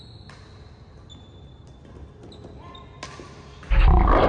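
Badminton rally: a few sharp racket hits on the shuttlecock, with shoes squeaking on the court floor. About four seconds in, a sudden loud burst of noise cuts in and runs to the end.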